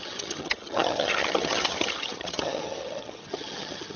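Marin Larkspur 2 bicycle rolling over dry leaf litter and mud on a forest trail. The tyres give a faint, even crackle, with a few sharp clicks and rattles from the bike.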